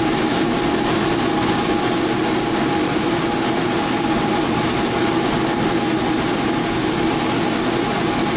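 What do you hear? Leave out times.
Oxy-fuel cutting torch flame held on a steel rod, a steady loud rushing hiss as it heats and cuts the metal.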